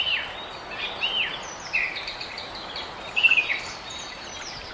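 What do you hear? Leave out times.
Songbirds chirping and trilling over a faint outdoor background hiss.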